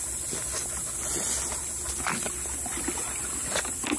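Red plastic bucket dipped into a pond and filled, with water splashing and sloshing in short bursts. A single sharp knock near the end is the loudest sound.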